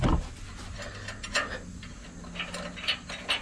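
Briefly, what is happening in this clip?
Turnbuckle on a tractor three-point-hitch anti-sway bar being turned by hand to tighten it, giving many small irregular metallic clicks and ticks.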